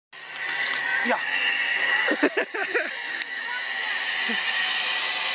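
Zip-line trolley pulley running along a steel cable: a steady whir that grows slowly louder as the rider comes down the line.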